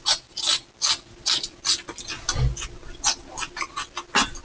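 Eating and food-handling sounds picked up close to the microphone: a run of small sharp clicks and smacks, two or three a second, with a soft thump about two and a half seconds in.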